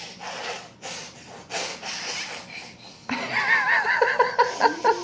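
A woman laughing: breathy, mostly silent laughter at first, turning about three seconds in into high-pitched voiced laughter in quick pulses.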